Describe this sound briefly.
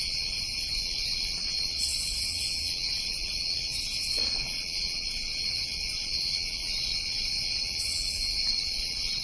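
Crickets chirping in a steady night-time chorus, with short higher-pitched trills now and then.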